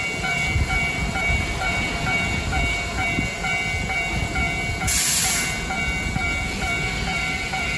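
Keihan 1000 series electric commuter train rumbling slowly into a station. A level-crossing bell dings steadily about three times a second, and a short hiss sounds about four and a half seconds in.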